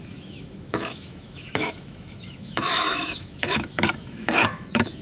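Kitchen knife blade scraping across a plastic cutting board, pushing diced onion off into a ceramic dish. About eight short scrapes, with a longer one near the middle.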